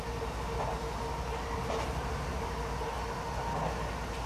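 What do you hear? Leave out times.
Passenger train running steadily, heard from on board.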